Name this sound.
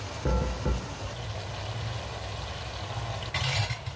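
frying food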